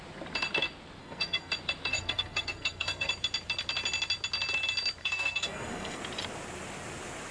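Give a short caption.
Canal lock paddle gear wound with a windlass.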